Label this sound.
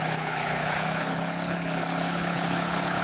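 truck engine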